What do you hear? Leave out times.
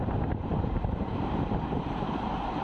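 Two passenger trains passing each other at speed, heard at an open coach window: a steady rush of wind on the microphone over the rumble of coach wheels on the rails.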